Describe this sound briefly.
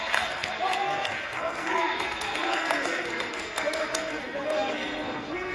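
A basketball being dribbled on a hardwood gym floor, with indistinct shouting voices echoing in the gymnasium.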